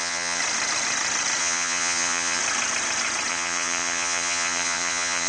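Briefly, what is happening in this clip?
MTZ-50 tractor's four-cylinder diesel engine running steadily.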